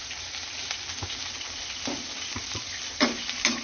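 Onions and vegetable strips sizzling as they sauté in oil in a stainless steel pan, stirred with a metal spoon that scrapes the pan. The spoon clanks against the pan twice near the end.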